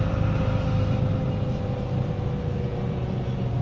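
MAN NL 263 city bus with its MAN D08 diesel engine idling: a steady low rumble with a steady higher whine above it.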